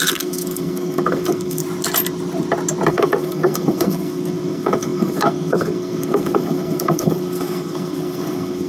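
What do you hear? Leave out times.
Scattered clicks, knocks and light metallic clinks of tools and the camera being handled, over a steady low hum.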